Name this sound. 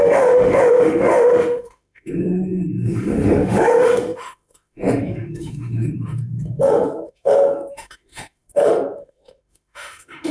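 dog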